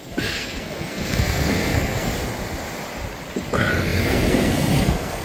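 Small sea waves breaking and washing up the shore, two surges shortly after the start and about two thirds through, with wind buffeting the microphone.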